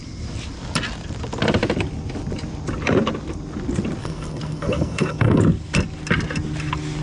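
Handling noises in a plastic fishing kayak as a landed bass on a lip grip is laid on a measuring board: scattered clicks, rattles and knocks, the loudest a thump about five seconds in.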